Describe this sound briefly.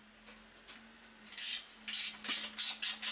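Ratchet wrench clicking in long runs of rapid, even clicks with short pauses between, as the front mudguard's bolts are undone and done up on the motorcycle's fork legs.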